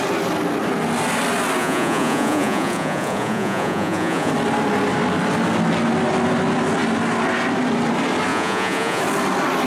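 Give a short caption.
A field of late model stock cars racing, their V8 engines rising and falling in pitch again and again as the cars pass and lift for the turns, several engines overlapping.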